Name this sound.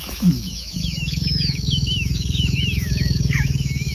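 lion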